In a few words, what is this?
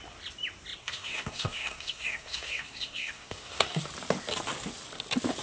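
bird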